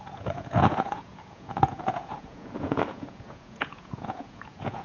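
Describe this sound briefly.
A person biting into and chewing a crunchy nut-covered chocolate sweet.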